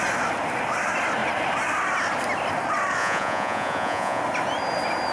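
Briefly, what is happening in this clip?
Birds calling outdoors over a steady background hiss.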